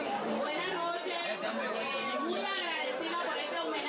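Speech: a woman talking through a microphone and PA, with crowd chatter.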